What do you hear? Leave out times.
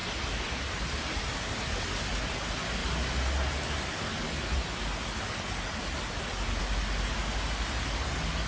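Steady rain falling: an even hiss of water with low rumbles through it.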